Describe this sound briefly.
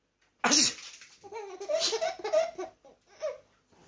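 A baby laughing.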